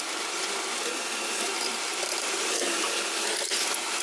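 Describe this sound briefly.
Light metallic clicks and clinks as cylinder-head bolts are fitted and threaded on by hand on a small single-cylinder motorcycle engine, over a steady background hiss.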